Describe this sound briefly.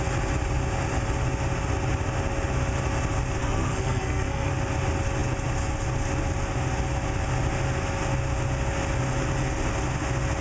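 Metra diesel locomotive running steadily, a constant engine drone with a held mid-pitched hum, as the train stands at the platform.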